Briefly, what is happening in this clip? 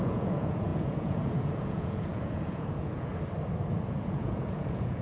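Distant jet engine noise from a Boeing 737-300's CFM56 turbofans as the airliner rolls along the runway, a steady rumble that slowly fades.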